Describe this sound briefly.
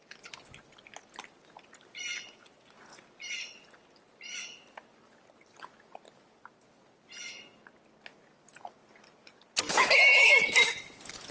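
Feral hogs feeding at a corn feeder: soft crunching clicks and a few short squeals.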